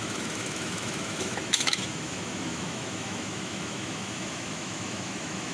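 Industrial single-needle sewing machine running steadily while stitching neck tape onto jersey fabric, with a sharp click about one and a half seconds in.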